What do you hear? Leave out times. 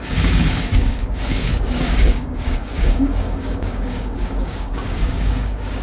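Paintbrush stroking paint onto a panelled door.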